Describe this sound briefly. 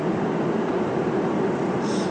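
Steady, loud jet airliner cabin noise, the rush of engines and airflow heard from a window seat as the plane flies its approach through cloud.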